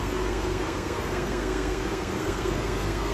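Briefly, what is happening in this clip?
Steady, unbroken din on a car ferry's enclosed vehicle deck: the ship's machinery drones low underneath, mixed with the engines of motorcycles and trucks driving off.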